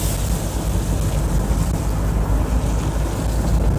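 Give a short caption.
Car interior road noise: a steady low rumble of engine and tyres on a wet road.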